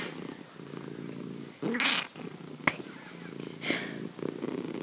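Domestic cat purring steadily and faintly, close up, with one brief louder sound about two seconds in.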